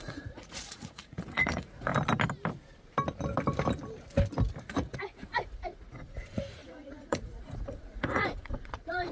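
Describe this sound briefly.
Flat stones knocking and clinking against one another as they are set by hand into a dry-stacked stone wall.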